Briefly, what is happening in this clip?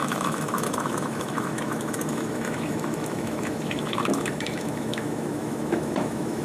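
Freshly boiled water pouring in a steady stream from a small Bodum Bistro electric kettle into a ceramic mug.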